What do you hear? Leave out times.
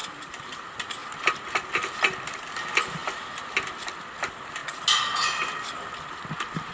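Bicycle rolling along a paved path, rattling and clicking irregularly over the surface.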